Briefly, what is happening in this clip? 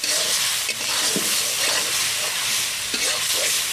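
Small shrimp sizzling in hot oil and spice paste in an iron kadai, stirred with a spatula that scrapes across the pan.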